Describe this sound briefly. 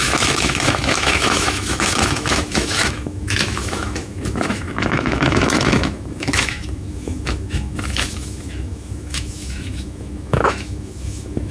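Thin plastic zip-lock bag crinkling and rustling as a folded paper towel is slid inside.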